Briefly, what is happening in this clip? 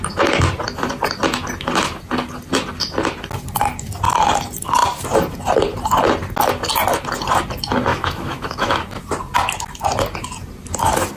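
A person biting into and chewing lumps of wet chalk: an irregular run of crunches and sticky mouth sounds, easing off briefly a couple of times.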